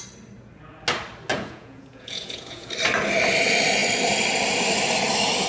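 A few sharp metal clinks from a stainless steel pitcher being handled. Then, about two and a half seconds in, hot water from the Pasquini Livia90 espresso machine's hot-water tap runs steadily into the pitcher and cuts off just before the end.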